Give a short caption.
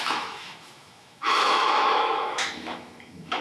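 A distressed man breathing heavily.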